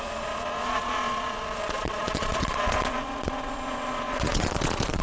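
X220S quadcopter's brushless motors whining steadily, the pitch stepping up slightly about three seconds in, with harsh crackling bursts right at the start and again about four and a half seconds in.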